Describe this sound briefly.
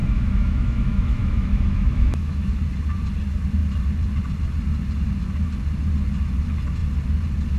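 Boeing 787-9 cabin noise, a steady low rumble, first during the descent.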